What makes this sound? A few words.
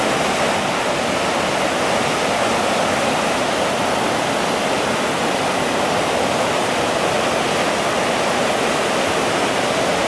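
river rapids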